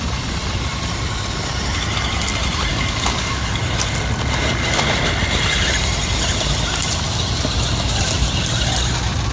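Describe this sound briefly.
Radio-controlled rock crawler on an Axial SCX10 chassis driving over gravel and loose crushed rock.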